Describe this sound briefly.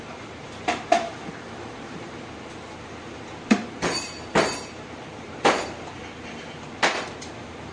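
Ceramic plates and serving things clinking and knocking on a stainless steel counter as food is plated.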